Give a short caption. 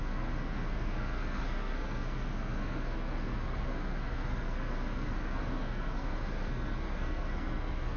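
City bus running along the road, a steady engine and road rumble heard from inside the bus.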